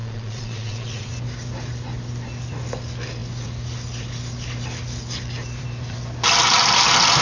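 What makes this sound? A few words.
water tap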